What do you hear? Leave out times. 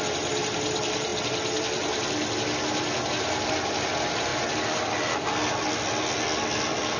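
Toilet paper and kitchen towel rewinding machine running, a steady mechanical whir and hum as the paper web feeds off the jumbo roll over the rollers.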